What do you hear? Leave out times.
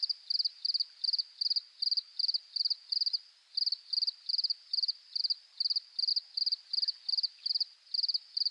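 A cricket chirping steadily.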